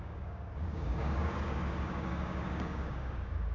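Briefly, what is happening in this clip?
DAF CF440 tractor unit's Paccar 440 hp Euro 6 diesel engine idling steadily.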